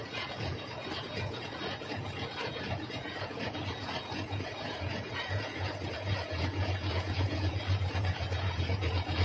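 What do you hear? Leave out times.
Metal lathe running, with a cutting tool turning down a steel shaft: a steady machine hum under a continuous rattly cutting noise.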